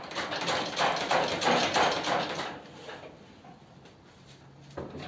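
Irregular scraping and knocking of metal parts worked by hand in an engine bay, busiest in the first half and picking up again near the end.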